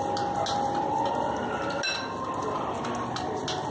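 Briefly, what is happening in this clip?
Light clinks of bangles on the wrists, and of a hand against the glass bowl, as hands roll minced meat into kofta balls.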